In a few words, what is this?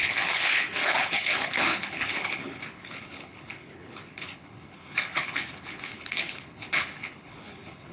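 card packet wrapper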